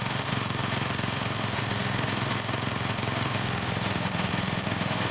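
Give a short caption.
Older single-cylinder Briggs & Stratton small engine with a one-piece Flo-Jet carburetor running at idle while its idle speed screw is turned with a screwdriver.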